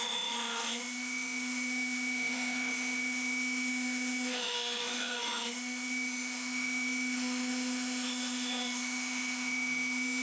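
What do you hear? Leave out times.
Drill Doctor drill bit sharpener running with a steady motor hum.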